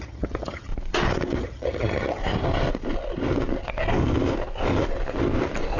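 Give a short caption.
Close-miked biting and crunching of frozen foam ice, a dense run of irregular crackles as pieces are bitten off and chewed.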